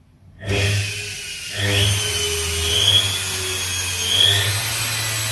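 Washing machine's brushed motor, run off 220 V through a triac speed controller, starting up about a second in and then running unloaded with a steady mains hum, brush hiss and a whine that rises and falls as the speed changes.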